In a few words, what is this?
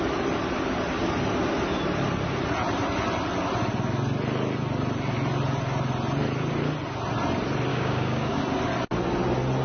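ambient noise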